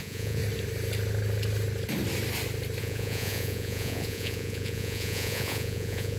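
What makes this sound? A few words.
engine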